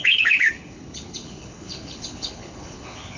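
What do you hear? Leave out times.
Red-whiskered bulbul singing.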